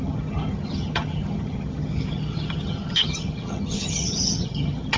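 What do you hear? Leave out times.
Hand tools clanking and scraping against metal parts as a pickup's front steering knuckle is taken apart.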